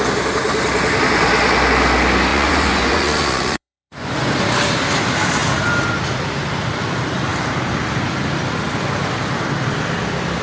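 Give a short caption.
Heavy mixed road traffic driving past close by.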